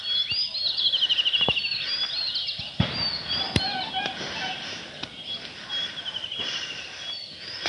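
Wild birds calling in the surrounding trees: assorted high chirps and whistles, with a fast trilled call twice. A couple of sharp taps stand out near the middle.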